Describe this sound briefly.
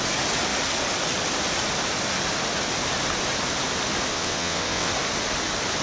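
Waterfall cascades pouring into a rock pool, a steady, unbroken rush of water.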